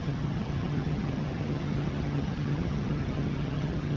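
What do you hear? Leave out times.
Rushing water of a waterfall and fast creek.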